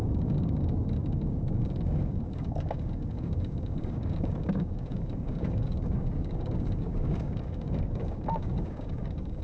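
Steady low road and engine rumble of a moving police patrol car, heard from inside the cabin on its dashcam, with a few short faint tones about three, four and a half and eight and a half seconds in.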